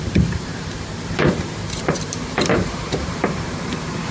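A handful of small, irregular clicks and light knocks, the sharpest about one and a half seconds in and a quick pair past the halfway point, from multimeter test probes wrapped in copper foil being pressed and shifted on a plastic film sheet on a desk.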